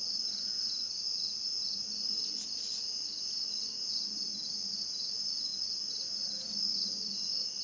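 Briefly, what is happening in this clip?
A steady, high-pitched chorus of crickets trilling without pause.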